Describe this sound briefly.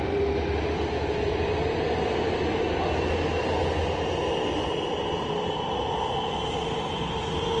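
Siemens S70 light rail car heard from inside while running: a steady rumble with the motors' whine rising slowly in pitch as the train gathers speed.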